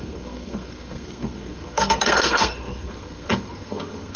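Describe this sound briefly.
Metal parts of an SKS rifle being handled and fitted back together during reassembly: metal-on-metal clicks and clinks.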